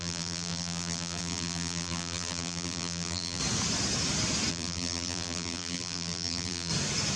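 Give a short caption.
Steady low rumbling outdoor background noise.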